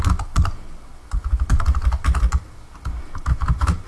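Typing on a computer keyboard: a run of quick, irregular keystrokes, with a short lull about a second in.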